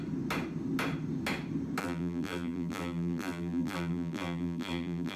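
Hand hammer striking hot mild steel bar on an anvil, a steady rhythm of about two blows a second, likely drawing down a taper. A gas forge burner runs steadily underneath.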